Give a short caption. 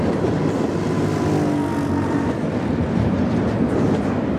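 Double-stack intermodal freight train passing close by: the well cars' steel wheels rumble and clatter steadily over the rail joints, with now and then a faint high wheel squeal.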